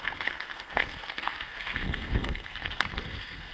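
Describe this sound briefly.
Mountain bike tyres rolling over loose gravel with a dense crunching and rattle of the bike.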